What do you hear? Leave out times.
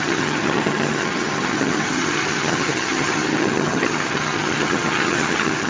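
Combine harvester running steadily while harvesting rice: a continuous engine and machinery drone with no breaks.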